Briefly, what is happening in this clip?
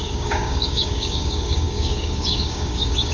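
Outdoor backyard ambience: a steady high insect drone, with scattered short bird chirps and calls throughout, over a low rumble.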